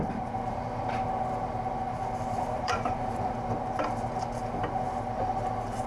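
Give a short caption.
Handling of a steel motorcycle exhaust header pipe while it is wrapped in exhaust wrap: scattered sharp knocks and clicks as the pipe shifts against the wooden workbench.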